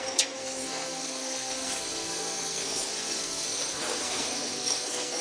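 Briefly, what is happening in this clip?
Automated sleeve-inspection multigauge running its measuring cycle.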